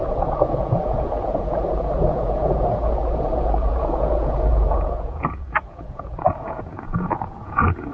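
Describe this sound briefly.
Muffled underwater sound picked up by a camera submerged on a stream bed: a steady low rumble with scattered sharp clicks and taps.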